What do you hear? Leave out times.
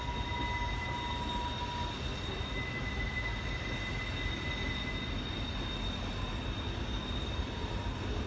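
Freight train cars rolling around a curve: a steady low rumble from the wheels on the rails.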